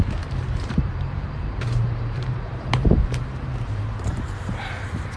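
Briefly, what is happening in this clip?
A steady low engine hum, with a few short knocks from handling on the stone quay.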